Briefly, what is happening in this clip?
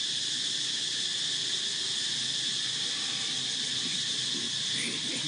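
Insect chorus: a constant high-pitched drone at a couple of layered pitches, steady in level throughout.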